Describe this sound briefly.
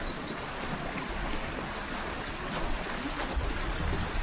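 Steady rush of running water, like a mountain stream, with a few light knocks scattered through.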